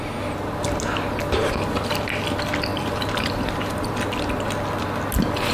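A person chewing a mouthful of minced-meat bobotie with rice: soft, close mouth sounds with small wet clicks, and a short louder sound about five seconds in.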